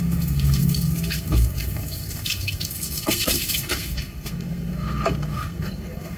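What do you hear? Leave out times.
Coconut-milk agar-agar mixture sloshing and pouring as a glass bowl is dipped into and tilted over the pan, with scattered clinks and splashes.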